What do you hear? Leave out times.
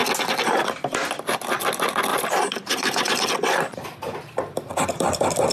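Hand tool worked along a hardwood beam.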